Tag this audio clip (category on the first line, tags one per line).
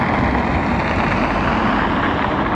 Soundscapes > Urban
car
traffic
vehicle